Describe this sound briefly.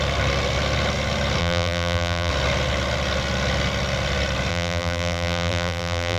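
Antique farm tractor engine pulling a weight-transfer sled under load, running steadily at an even pitch.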